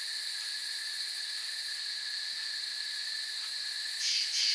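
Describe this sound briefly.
Night insect chorus: a steady, high-pitched shrill of crickets and katydids.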